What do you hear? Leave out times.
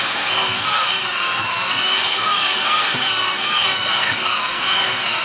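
A few faint scrapes of a silicone spatula working dough in a bowl.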